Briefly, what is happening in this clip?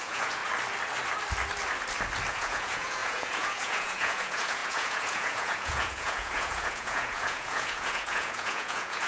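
Audience applauding steadily, the dense crackle of many hands clapping.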